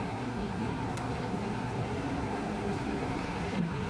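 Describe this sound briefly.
Steady rush of rain heard from inside a car.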